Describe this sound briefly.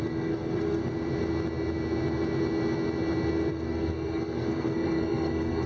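Jet airliner engines heard from inside the passenger cabin during the climb after takeoff: a steady, loud drone with a strong low hum and a few faint high whines.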